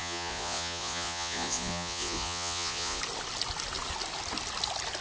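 Shallow, stony river flowing over rocks: a steady rush and trickle of water.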